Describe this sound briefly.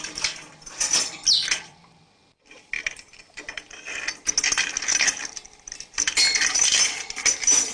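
Budgie knocking and rattling its cage toys: a rapid, uneven run of metallic clinks and jangles from a small metal bell and plastic toys against the cage wire.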